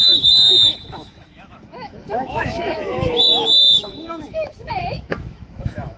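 Referee's whistle blown twice: a double blast just after the start and a shorter double blast about three seconds in, each a steady shrill tone. Voices call out on the pitch between the blasts.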